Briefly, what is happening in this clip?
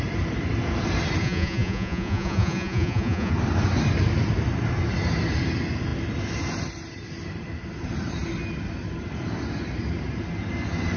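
Union Pacific double-stack intermodal freight train passing close by: a steady heavy rumble and clatter of steel wheels on the rails.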